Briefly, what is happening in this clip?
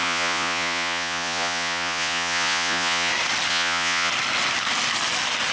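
Jeep Wrangler Rubicon creeping over wet sand and gravel: a steady hiss of its tyres on the wet ground.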